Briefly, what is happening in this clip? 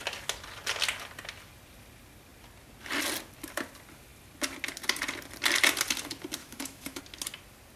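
Small plastic zip-top bag of hops crinkling and rustling in irregular bursts of crisp clicks as the hops are shaken out into the hop basket.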